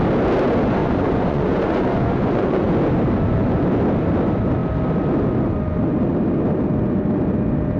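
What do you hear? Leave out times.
XK A1200 electric RC airplane heard from its onboard camera in flight: loud rushing wind buffeting the microphone, with the motor's thin whine holding a near-steady pitch that wavers a little as the plane banks and throttles.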